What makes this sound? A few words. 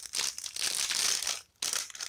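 plastic bag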